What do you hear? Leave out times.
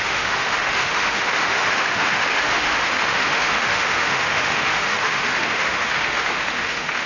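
Audience applauding.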